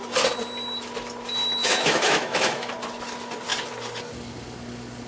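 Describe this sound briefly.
Knocks and clatter of a cast iron pan going into a wall oven and the oven door being shut.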